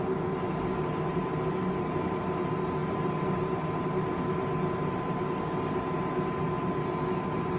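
xTool F1 Ultra laser engraver running a scoring pass on a slate coaster: a steady machine hiss with a constant high hum. The hiss drops away right at the end as the job finishes.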